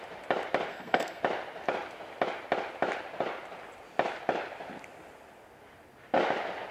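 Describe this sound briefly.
Neighbourhood consumer fireworks going off in a long run of sharp bangs that echo.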